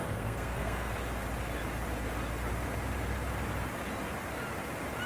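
Outdoor street noise with a low, steady vehicle engine rumble that drops away about four seconds in; a brief high-pitched sound near the end.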